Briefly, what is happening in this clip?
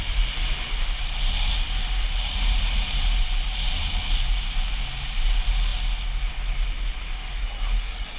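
Wind buffeting a helmet-mounted camera's microphone while riding a mountain bike along a paved road: a steady, uneven low rumble with a hiss of rolling over the asphalt.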